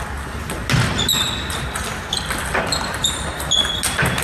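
Table tennis rally: a celluloid-type ball clicking sharply off paddle and table three times, the first click loudest, with short high squeaks of sneakers on the wooden gym floor between the hits.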